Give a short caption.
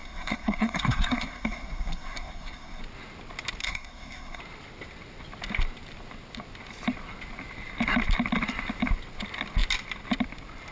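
Scrambling noise from a climber on a chained granite route, picked up by a head-mounted action camera: gloves and boots scraping and knocking on rock.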